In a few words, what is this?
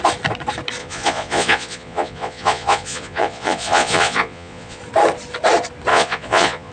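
pen writing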